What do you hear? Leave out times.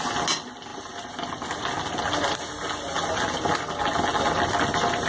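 Ground onion-tomato masala frying and spluttering in a kadhai over a gas flame: a dense, ragged crackle.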